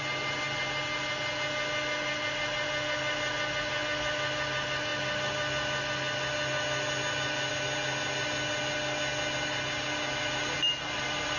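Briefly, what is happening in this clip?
Single-spindle CNC wood lathe milling a wooden billiard cue blank: a steady whine from the cutting spindle over the noise of wood being cut.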